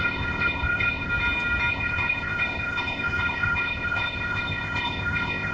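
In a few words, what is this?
crossing bell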